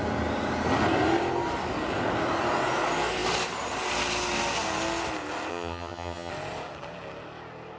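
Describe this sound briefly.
Drag cars, a Dodge Challenger SRT Demon with its supercharged Hemi V8 and a donk, running on the line with the engine note climbing.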